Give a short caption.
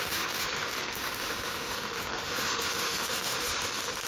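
Sauce-marinated lamb, onions and mushrooms sizzling steadily in their tare on a hot electric hot plate.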